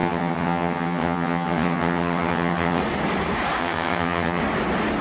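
Steady road traffic noise from a busy street, a constant rush of vehicles with a low engine hum underneath.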